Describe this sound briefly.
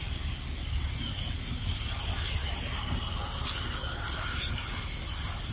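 Outdoor ambience: a low rumble under a steady high whine.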